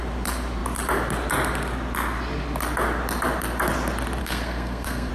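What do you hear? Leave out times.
Table tennis balls being served off a penhold racket (Butterfly Flextra rubber), ticking sharply against the racket.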